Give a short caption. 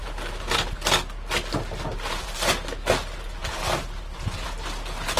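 Plastic packaging sheeting being handled and pulled off a kayak, crinkling and crackling in short, irregular bursts.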